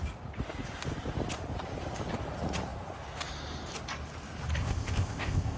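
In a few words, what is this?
footsteps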